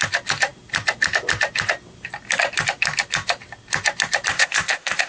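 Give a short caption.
Apple IIc keyboard with Alps White key switches being typed on, miked close up.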